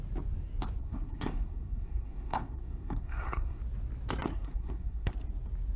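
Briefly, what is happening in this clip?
Footfalls and landings of a person running and vaulting over a planter and metal handrails: scattered sharp thuds and slaps of shoes and hands at irregular intervals, over a steady low wind rumble on the microphone.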